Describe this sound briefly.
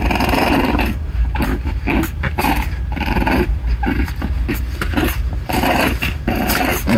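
Six-week-old English bulldog puppies tussling in a pile, making short, irregular dog noises one after another.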